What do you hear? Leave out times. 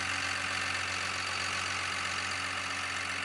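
Caterpillar IT28G wheel loader's diesel engine idling steadily.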